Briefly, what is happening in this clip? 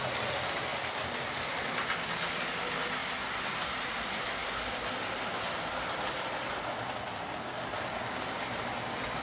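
Two-car OO gauge Class 101 DMU model running along the track: a steady motor whirr, with the wheels clicking over rail joints now and then.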